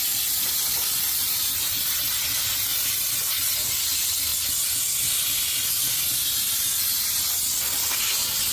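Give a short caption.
Compressed-air blow gun giving a steady, loud hiss as it blows dust out of a clogged air filter element.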